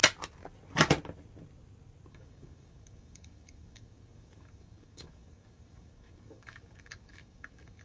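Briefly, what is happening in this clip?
Small clicks and taps of nail drill bits being handled and one being pushed into the metal handpiece of an electric nail drill, with the motor off.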